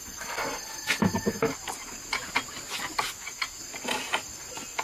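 Steady high-pitched insect chirring, with a series of short knocks and clatters from plastic water buckets and a bamboo carrying pole being handled, the loudest about a second in.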